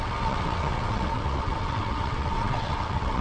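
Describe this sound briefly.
Wind rushing over a bike-mounted camera's microphone, mixed with tyre noise on asphalt, from a road bike at about 30 mph, with a steady high whine through it.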